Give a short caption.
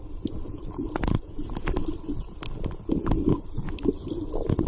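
Muffled sound picked up by a camera underwater: a constant low, uneven rumble of water moving around the camera, with many scattered sharp clicks.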